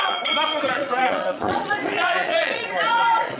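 Several people's voices talking over one another, with no clear sound besides speech.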